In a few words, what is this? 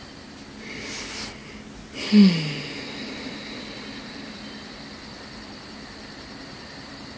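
breathing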